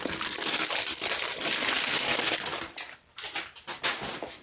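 Clear plastic bag crinkling as a rolled diamond painting canvas is slid out of it, dense crackling for about three seconds, then a few quieter rustles.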